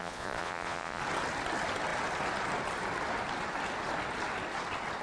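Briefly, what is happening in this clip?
Audience applauding.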